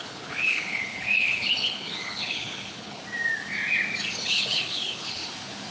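Bird singing outdoors: a run of quick chirping notes starting about half a second in, then a second phrase about three seconds in, over faint outdoor background noise.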